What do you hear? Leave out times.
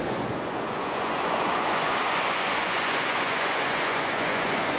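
Surf breaking on a shingle beach.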